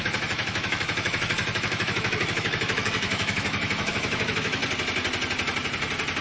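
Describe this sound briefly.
Audience applause.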